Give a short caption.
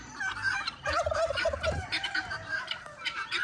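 Domestic turkeys and guinea fowl calling in a poultry pen.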